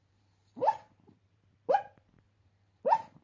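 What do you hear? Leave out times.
Small dog barking in its sleep while dreaming.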